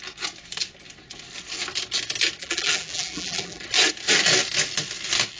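Thin clear plastic protective film being peeled and pulled off an RC crawler's body, crinkling and rustling in quick crackly bursts that grow louder in the second half.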